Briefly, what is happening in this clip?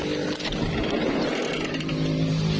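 Motorcycle engine running close by.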